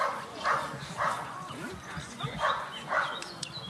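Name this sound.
dog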